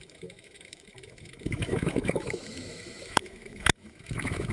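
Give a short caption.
Scuba regulator exhaust bubbles heard underwater.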